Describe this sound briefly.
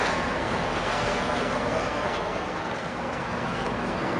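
Steady outdoor noise of wind and water as a cargo ship passes.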